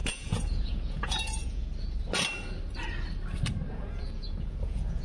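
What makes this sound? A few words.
hoof knife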